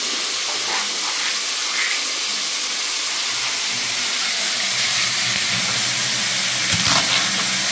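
Chopped leeks and chard stems sizzling in oil in a pot, a steady hiss. A couple of light clicks near the end.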